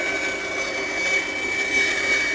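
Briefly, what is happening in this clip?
Bandsaw running with a steady, high-pitched whine.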